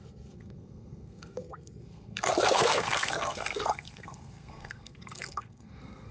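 A striped bass let go in shallow water splashes hard as it kicks away, about two and a half seconds in, lasting just over a second. A few small water splashes follow.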